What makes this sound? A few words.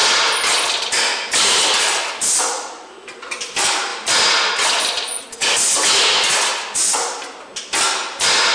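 test rig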